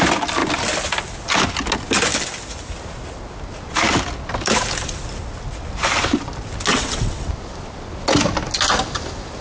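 Snow shovel knocking snow and icicles off a wooden cabin's roof edge: about nine sharp knocks and crunches at irregular intervals as icicles break.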